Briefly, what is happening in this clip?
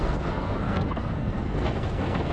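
Steady wind rushing over a bike-mounted action camera's microphone while riding, with road traffic running underneath.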